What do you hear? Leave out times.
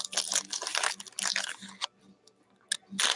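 Wrapper of a 2019-20 Panini Prizm basketball retail pack crinkling and tearing as it is ripped open by hand, in two bursts of crackling.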